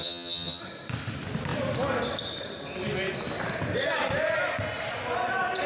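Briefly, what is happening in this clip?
A basketball dribbling on a hardwood gym floor amid indistinct players' voices and calls, echoing in a large gymnasium.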